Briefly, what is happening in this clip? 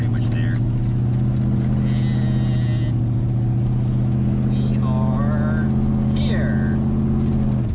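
Corvette V8 engine running at low speed, heard from inside the cabin.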